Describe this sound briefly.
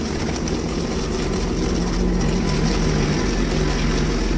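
A steady low hum, like a fan or motor running, under the faint soft scraping of a wire whisk stirring sugar and oil in a glass bowl.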